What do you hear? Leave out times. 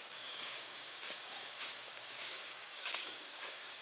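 A steady, high-pitched insect drone, with scattered rustles and snaps close by.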